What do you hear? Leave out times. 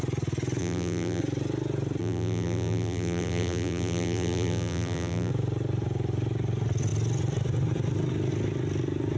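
Motorcycle engine running steadily as the bike is ridden along a rough dirt track, heard from the back seat.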